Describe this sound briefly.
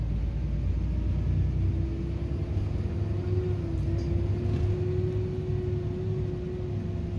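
Volvo B7RLE bus heard from inside the passenger saloon while under way: steady low rumble of its six-cylinder diesel.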